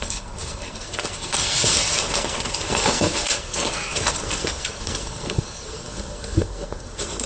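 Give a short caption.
Scattered metal clinks, clanks and scrapes as an old Ford Super Duty front wheel hub and its dust shield are worked off the splined axle shaft and set down.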